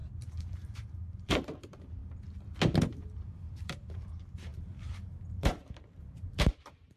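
Claw hammer striking down on a rusty metal table strewn with broken calculator pieces: four sharp bangs a second or so apart, the second a quick double hit.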